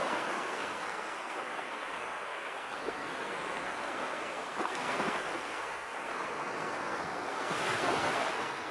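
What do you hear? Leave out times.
Ocean surf washing on a beach.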